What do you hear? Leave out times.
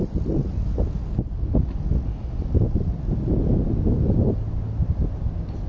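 Road traffic on a city street, a steady low rumble of passing cars.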